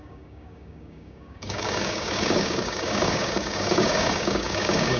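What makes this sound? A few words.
sewing machine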